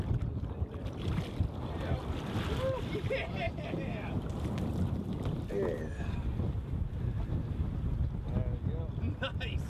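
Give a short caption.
Wind buffeting the microphone in a steady, loud rumble over open water, with a few brief voices in between.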